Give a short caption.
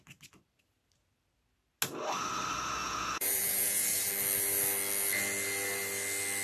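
A few faint clicks.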